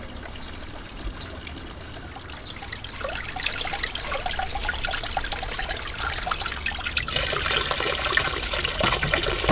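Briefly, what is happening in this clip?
Water running from a wall tap into a large plastic water bottle.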